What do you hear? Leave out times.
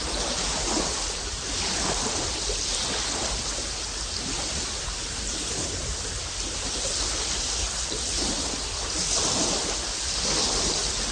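Gusty wind over a lake, with small waves lapping and splashing close by and plants rustling.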